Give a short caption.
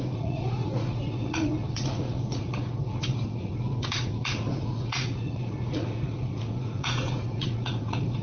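Metal spoon and fork clinking and scraping against ceramic plates during a meal.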